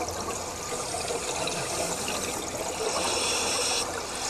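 Underwater bubbling of a scuba diver's exhaled breath rising from the regulator, a steady watery rush, with a brighter hissing surge of bubbles about three seconds in that lasts about a second.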